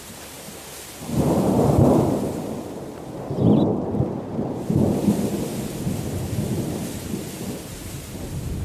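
Steady rain hiss, with a roll of thunder rumbling in about a second in; the rumble swells a few times and slowly dies away.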